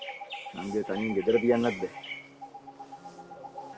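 A short line of spoken Sinhala dialogue with birds chirping in the background. After the speech stops, about two seconds in, a faint low steady drone carries on under the birdsong.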